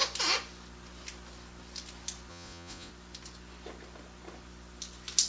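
Hands rubbing an adhesive transfer strip into a rubber tire's sidewall: a loud squeak falling in pitch, in two parts, right at the start, then faint scattered ticks and rubs, and a short hiss of rubbing near the end.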